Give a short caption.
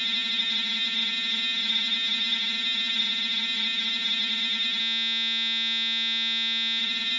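Edwards Integrity fire alarm horn strobe sounding a steady, unbroken buzzy horn tone, set to continuous rather than a pulsed pattern.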